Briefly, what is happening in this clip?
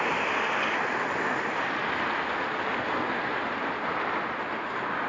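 Steady city traffic noise, a continuous wash of passing vehicles.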